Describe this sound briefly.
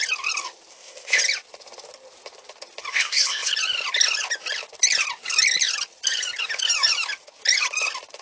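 A silicone spatula stirring thick, bubbling reduced milk (khoa) in a non-stick pan.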